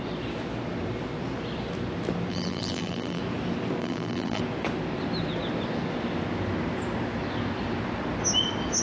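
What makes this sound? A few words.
bird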